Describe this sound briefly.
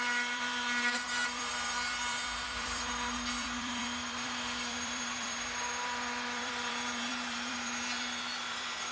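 Electric router running at a steady whine as its bearing-guided binding cutter cuts a 6 × 2 mm rebate into the wooden edge of a Telecaster body.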